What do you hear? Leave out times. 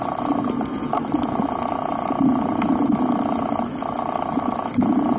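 Underwater ambience picked up by a camera in the sea: a steady droning hum with scattered sharp clicks and crackles.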